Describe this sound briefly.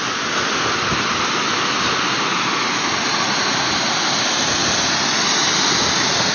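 A 2000 GPM fire water monitor discharging a wide fog spray: a loud, steady rushing hiss of water whose tone slowly shifts.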